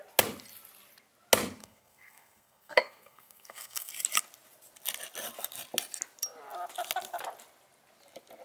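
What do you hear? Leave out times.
Hatchet chopping through a raw goose wing on a wooden chopping stump.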